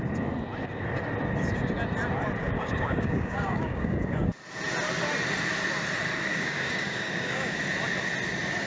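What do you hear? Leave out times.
F-35's Pratt & Whitney F135 jet engine running on the ground: a steady high whine over a rushing hiss.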